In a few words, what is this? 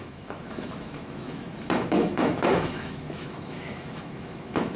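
punches on mitts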